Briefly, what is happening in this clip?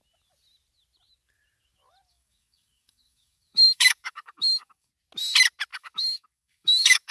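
Teetar (francolin) calling.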